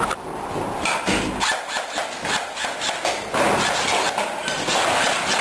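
A string of irregular sharp knocks and clacks, then quicker, denser hurried footsteps crunching over broken roof tiles and debris from about three and a half seconds in.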